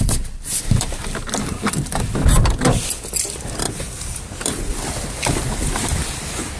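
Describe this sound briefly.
Jangling and clicking of small hard objects being handled, like keys, in irregular bursts.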